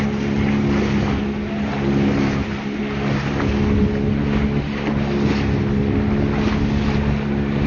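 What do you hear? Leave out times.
Motorboat engine running at a steady speed, with wind on the microphone and the rush of sea water.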